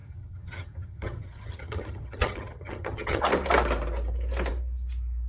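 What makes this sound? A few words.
knitting machine parts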